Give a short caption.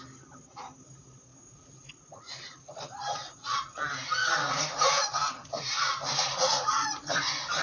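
A flock of domestic geese honking agitatedly in repeated overlapping bursts.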